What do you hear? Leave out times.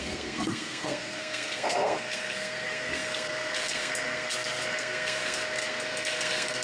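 3D printer running a print in an extreme filament-retraction test: a steady whine of stepper motors over fan noise, with a few sharp clicks.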